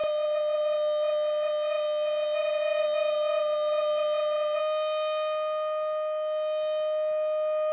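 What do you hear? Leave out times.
Federal Signal STH-10B omnidirectional tornado siren sounding a steady, unwavering tone during a siren test, loud and close. The pitch holds level throughout, with only slight swells in loudness.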